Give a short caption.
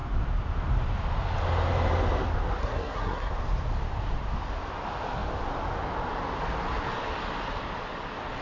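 Wind buffeting the microphone of a helmet-mounted action camera on a moving bicycle: a steady low rumble.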